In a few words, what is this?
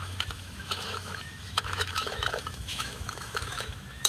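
wok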